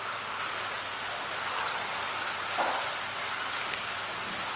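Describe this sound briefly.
Steady rush of running water in a koi pond.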